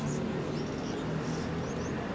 Soukenné Náměstí, Liberec /Soukenné square, Liberec (Reichenberg) - street traffic
Steet trafic on Soukenné square, recorded at lunch on a bench with Tascam DR-05X
Liberecký kraj, Severovýchod, Česká republika, 8 June 2020, ~14:00